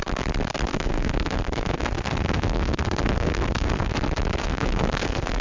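Loud, steady rush of wind buffeting an external lapel mic on a GoPro Hero 8 at highway speed on a motorcycle, with engine and road noise mixed in beneath. The noise drowns out the rider's voice entirely on the 'Standard mic +' setting.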